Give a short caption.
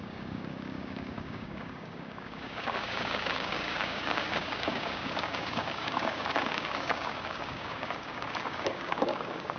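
A car towing a small camping trailer rolls slowly over a gravel road.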